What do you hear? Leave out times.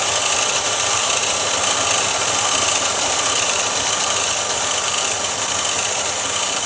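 Wood lathe running steadily, spinning a long, thin maple spindle, with the hiss of a hand-held wooden rounding plane shaving the spinning stick.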